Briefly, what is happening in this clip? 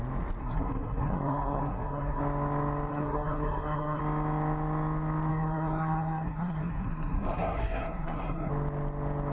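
Nissan 240SX's engine and road noise heard from inside the cabin while cruising, the engine note holding a steady pitch.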